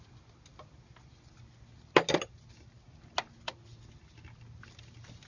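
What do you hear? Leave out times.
Hands working around a car alternator in an engine bay: scattered light clicks and knocks of parts being handled.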